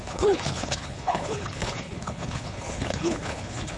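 Boxing gloves landing in a few sharp smacks during sparring drills, mixed with short shouted voice calls, one of them loud near the start.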